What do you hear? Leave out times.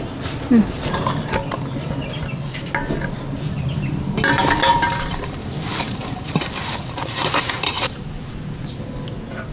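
Kitchen clatter of cookware and utensils: scattered sharp knocks and clinks.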